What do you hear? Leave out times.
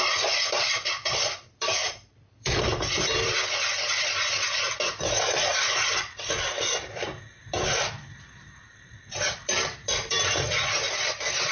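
A spoon scraping, stirring and clinking against a cooking pan as the curdled milk mixture is scooped out, in irregular strokes broken by a few abrupt silent gaps.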